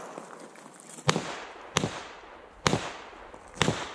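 Four handgun shots fired in quick succession, a little under a second apart, each with a short fading echo.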